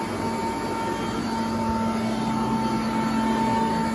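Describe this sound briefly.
Sanitaire commercial upright vacuum running with a steady motor whine and rush of air while it is pushed back and forth over frieze carpet.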